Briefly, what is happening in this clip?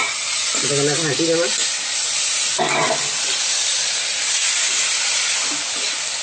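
Boiled sweet corn kernels frying in hot oil in a metal kadai, sizzling steadily, with a metal ladle repeatedly scraping and clicking against the pan as they are stirred.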